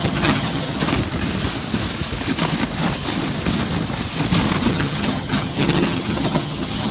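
A sled sliding and scraping over snow while towed behind an ATV, with wind buffeting the microphone and the ATV's engine running under it. A few short knocks come from bumps in the trail.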